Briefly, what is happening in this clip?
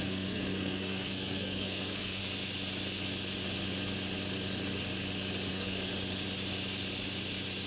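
The small engine and propeller of a motorised hang-glider trike run steadily under heavy wind rush over the wing-mounted microphone.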